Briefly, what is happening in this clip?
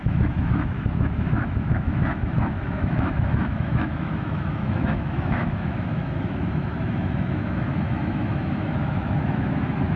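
Jet funny cars' turbojet engines running steadily at the starting line.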